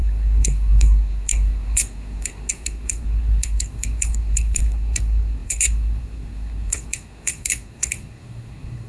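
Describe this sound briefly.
Opened-up 12 V washing-machine PCB relay (Schrack T7) clicking repeatedly as its coil is switched on and off, the armature pulling the contact across each time: the relay is working.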